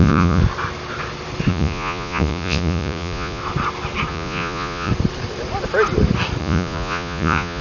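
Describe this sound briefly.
Two Rhodesian Ridgebacks play-wrestling.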